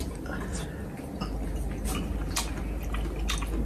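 A person chewing a mouthful of raw, slippery organ meat: wet mouth sounds with scattered sharp, irregular clicks.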